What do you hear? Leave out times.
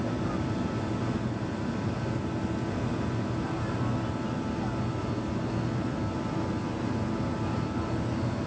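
Cabin noise of an Avro RJ85 climbing out after takeoff: its Honeywell LF507 turbofans running at climb power, heard inside the cabin beside the engine as a steady drone with several constant tones.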